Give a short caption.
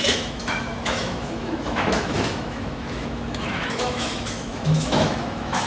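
Chopsticks clicking and scraping against a black earthenware pot of galbitang (beef short rib soup) as the meat and noodles are stirred and lifted, in many short irregular knocks over a steady low hum.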